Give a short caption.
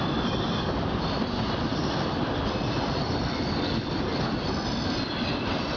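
Freight train of rail tank wagons rolling past with its braked wheels squealing loudly over a heavy rumble of wheels on rail.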